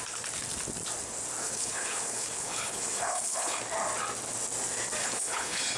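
Garden hose spraying water onto wet concrete, a steady hiss and splatter, while a dog snaps at the stream and gives several short, high yips.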